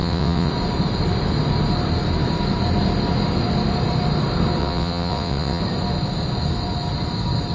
福州山公園, Da'an District 台北市 - Park night
In the park, Sound of insects, Traffic noise
Zoom H2n MS+XY